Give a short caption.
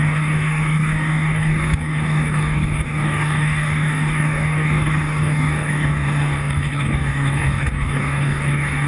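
Motorcycle engine running at a steady cruise under a constant rush of wind and road noise.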